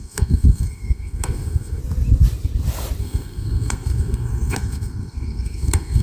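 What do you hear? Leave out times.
Dandelion stems snapping as the flowers are picked by hand.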